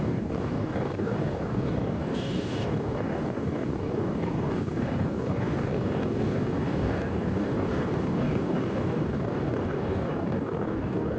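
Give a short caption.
Loud, steady wind buffeting the microphone, as on a moving ride in the open, with a few short high-pitched tones cutting through it.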